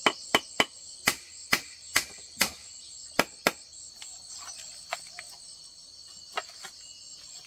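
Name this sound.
tool blows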